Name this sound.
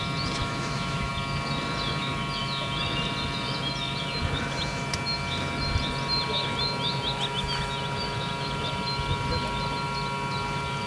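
bird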